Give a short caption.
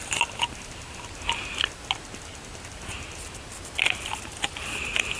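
Scattered small clicks and taps with light rustling from small gear being handled by hand.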